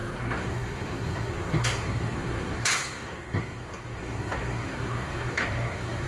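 Workshop sounds: a steady low hum with a few sharp metallic clicks and knocks from tools being handled. The loudest knock comes about three seconds in.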